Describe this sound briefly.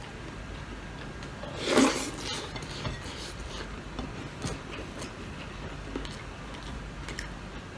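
A person eating with his hands from a plate: scattered small clicks and taps of fingers and food against the plate.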